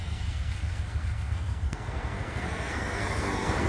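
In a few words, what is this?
ocean waves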